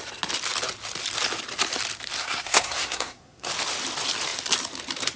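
Aluminium foil and a thin plastic bag crinkling and rustling as foil-wrapped corn tortillas are handled and unwrapped: a dense run of crackles with a short break about three and a half seconds in.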